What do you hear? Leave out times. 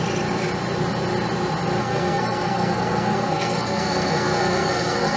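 Metal lathe running steadily with a small part spinning in its chuck.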